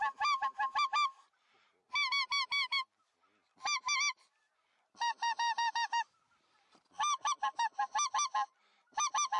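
Goose honking in about six rapid bouts of repeated notes, each bout lasting about half a second to a second and a half, with short pauses between bouts.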